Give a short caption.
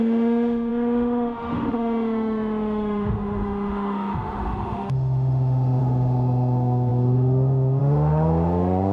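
Range Rover Velar P380's supercharged 3.0-litre V6 through a QuickSilver sports exhaust, accelerating hard with the pitch climbing and dropping at two quick upshifts.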